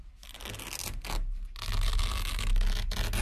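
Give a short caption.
Velcro hook-and-loop nano cable ties being ripped off a Velcro surface one after another.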